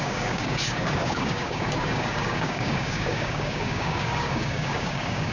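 Boat engine running steadily at slow trolling speed, under an even rush of wind and water, with one sharp click about a second in.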